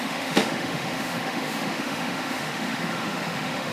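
Steady outdoor background hum of traffic or machinery, with one short click about half a second in and a faint steady whine in the second half.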